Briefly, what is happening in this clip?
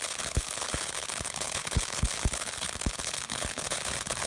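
Ground fountain firework spraying sparks with a steady hiss and dense, rapid crackling pops.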